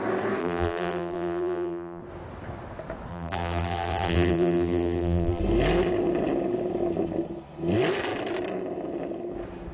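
2014 Jaguar F-Type V8 S's supercharged V8 running while parked and revved in a few quick throttle blips, its pitch rising with each.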